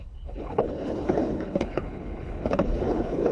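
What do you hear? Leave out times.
Skateboard wheels rolling on concrete with a steady rumble, broken by many sharp clacks of the board striking the concrete.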